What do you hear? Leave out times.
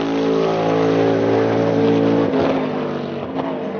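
NASCAR Cup Chevrolet Camaro ZL1's V8 racing engine accelerating hard past on track.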